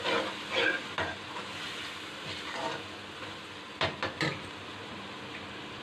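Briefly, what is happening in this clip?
Metal spoon stirring and scraping a tomato, garlic and chilli masala in a steel wok, with the masala sizzling as it fries in oil.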